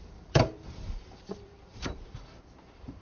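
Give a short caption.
Pot of cooked pasta drained into a colander in a kitchen sink: a few sharp metal clinks.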